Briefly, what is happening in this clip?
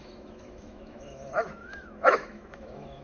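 German shepherd dog barking four short, sharp times.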